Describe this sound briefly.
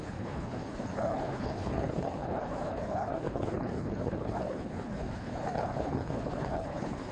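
Wind rushing over the camera microphone in paraglider flight: a steady low buffeting noise.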